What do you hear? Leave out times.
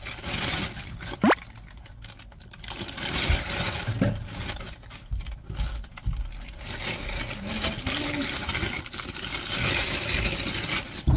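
Thin plastic produce bag crinkling and rustling as it is handled and pulled open around heads of spring cabbage.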